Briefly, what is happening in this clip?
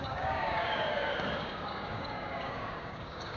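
Players' voices calling and chatting across a sports hall, with thuds on the wooden court floor.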